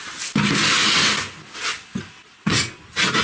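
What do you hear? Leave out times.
An old car shock absorber and a steel channel being set down and handled on a plywood workbench.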